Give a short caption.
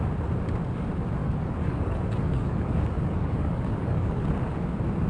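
Steady low rumble of wind buffeting the microphone while riding a bicycle, mixed with the tyres rolling over a crushed-stone trail surface, with a few faint light ticks.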